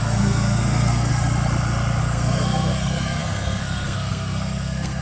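Steady low hum of an idling engine, with a faint hiss above it and a couple of faint clicks about four and a half seconds in.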